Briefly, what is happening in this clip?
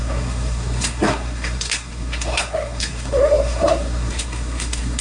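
Snow crab leg shells being cracked by hand and snipped with scissors: irregular sharp cracks and clicks, mixed with close chewing and mouth sounds.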